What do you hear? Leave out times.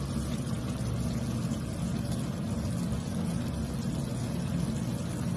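Steady low rumble with a watery hiss from a stovetop where a pan of creamy chicken curry is simmering, unchanging throughout.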